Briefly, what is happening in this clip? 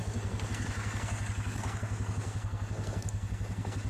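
A small engine running steadily, with a fast, even pulsing.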